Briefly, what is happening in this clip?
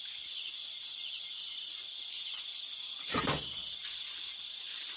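A steady, pulsing chorus of night insects such as crickets, with a few light knocks and scrapes from a spoon and hands working food in an aluminium bowl.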